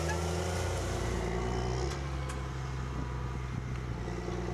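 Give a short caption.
CAT Challenger MT765B rubber-tracked tractor's diesel engine running steadily under load while pulling a disc harrow through corn stubble. Its pitch shifts a few times.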